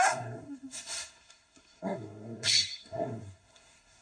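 Small white long-haired dog barking: one sharp, loud bark right at the start, then two lower barks about two and three seconds in.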